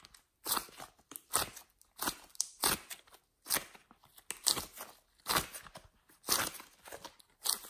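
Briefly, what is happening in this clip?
Close-up handling of plastic slime containers and soft modelling clay: crisp clicks and crinkles as a plastic lid is worked open.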